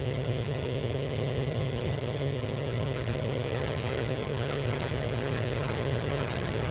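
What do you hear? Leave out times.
Model train running on the layout: a steady electric motor hum that swells and fades slightly, over the rolling noise of wheels on the track.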